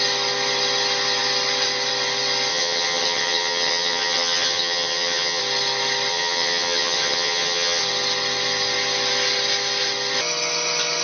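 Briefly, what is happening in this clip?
Band saw running and cutting notches into a wooden board: a steady machine whine with a rasp of the blade through wood.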